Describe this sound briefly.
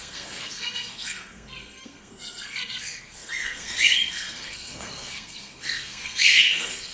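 Cockatiels calling in an aviary: a string of short, irregular squawks and chirps.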